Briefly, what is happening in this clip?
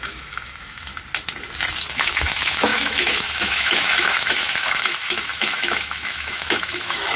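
Coconut slices, ginger and garlic frying in hot coconut oil in a clay pot. The oil sizzles while a metal ladle stirs, with frequent clicks of the ladle against the pot.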